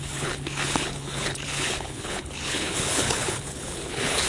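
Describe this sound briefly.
Wind buffeting the microphone over a steady low hum, with many irregular clicks and rustles as fly line is handled while a hooked trout is played.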